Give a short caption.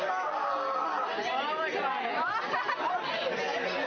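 Indistinct chatter of many people talking at once, overlapping voices at a steady level.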